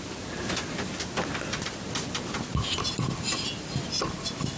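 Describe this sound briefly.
Hampton Bay ceiling fan pull-chain switch clicking as the metal bead chains are pulled, with light chain rattle.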